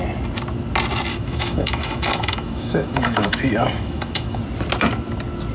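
Plastic engine-bay trim and its clips being handled and pried off, making scattered clicks and taps. Two sharp clicks about a second apart near the end are the loudest.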